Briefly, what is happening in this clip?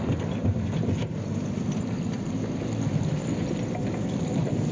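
Diesel engines of a JCB 3CX backhoe loader and a wheel loader working, their pitch rising and falling with the load.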